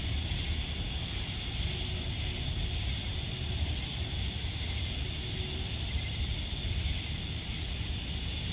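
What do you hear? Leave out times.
Steady outdoor evening ambience: a low rumble under a constant high-pitched insect chorus.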